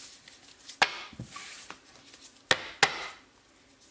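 A deck of tarot cards being handled and shuffled: three sharp taps, about a second in and twice close together near three seconds, each followed by a brief rustle of cards sliding.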